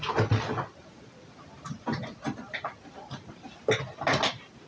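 Clicks and knocks of small objects being handled and set down: a short clatter at the start, a few light ticks around two seconds in, and two sharp knocks near the end, the second the loudest.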